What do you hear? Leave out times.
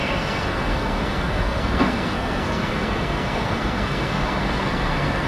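Steady wash of distant city street traffic, a dense rumble without pauses.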